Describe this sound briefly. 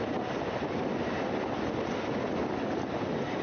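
Alishan Forest Railway narrow-gauge train running, heard from on board: a steady rumble of wheels on rail with a thin, high wheel squeal coming and going.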